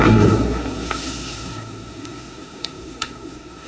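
Wood stove door being swung shut: a loud low clunk with a grating hum that fades over about a second and a half, followed by a few faint ticks.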